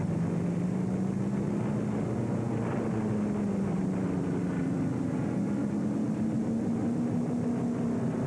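Propeller aircraft engines droning steadily, the engine note drifting slowly up and down in pitch.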